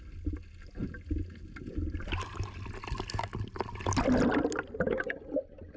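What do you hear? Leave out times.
Water gurgling and sloshing around a camera held underwater, over a steady low rumble, with several louder swells of bubbling and rushing water.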